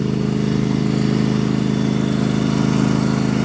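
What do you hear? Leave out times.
Engine of a large machine running steadily, a deep even drone that holds the same pitch and level throughout.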